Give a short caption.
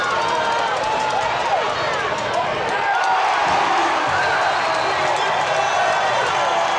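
Crowd of spectators in an indoor arena, many voices shouting and talking over one another.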